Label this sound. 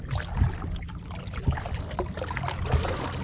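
kayak paddle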